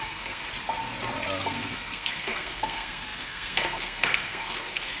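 Chopped garlic sizzling in hot oil in a stainless steel pan, stirred with a wooden spatula, with short scrapes and taps against the pan: garlic being sautéed.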